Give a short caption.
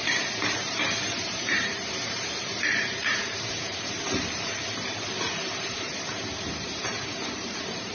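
Oil sizzling steadily in a frying pan, with a few sharp clinks of a metal spoon on the pan.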